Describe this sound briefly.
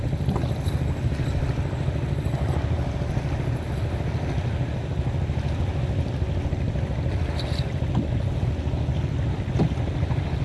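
Wind buffeting the microphone in a steady low rumble over shallow sea water lapping and sloshing. A few faint clicks and splashes come through as a chain-weighted cast net is gathered up and handled.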